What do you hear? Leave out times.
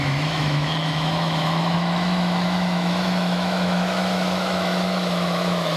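International Harvester hot farm pulling tractor's diesel engine revving up and running hard under load as it drags a weight sled.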